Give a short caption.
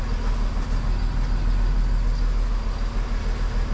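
Tow truck's diesel engine running at low speed as the truck creeps along, a steady low rumble heard inside the cab.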